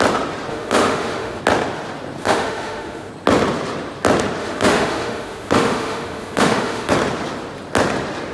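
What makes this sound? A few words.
fireworks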